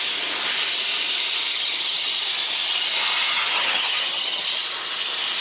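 Atrix Omega HEPA pest vacuum running steadily, a continuous airy hiss of suction through its narrow nozzle as it is drawn along a window sill.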